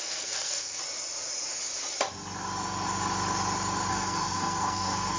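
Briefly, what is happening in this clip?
A few light clicks.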